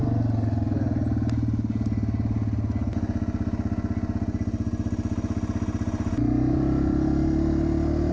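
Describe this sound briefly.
Yamaha TW200's single-cylinder engine running under way on a dirt track.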